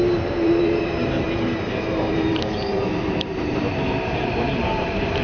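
Keikyu 1500-series electric train heard from inside the car while running: the Mitsubishi IGBT-VVVF inverter and traction motors hum with short steady tones that shift in pitch, over the rumble of the wheels on the rails. A couple of sharp clicks come a little before the halfway point.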